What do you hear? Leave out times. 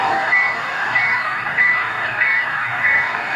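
S scale model of a 44-ton Plymouth diesel locomotive moving slowly.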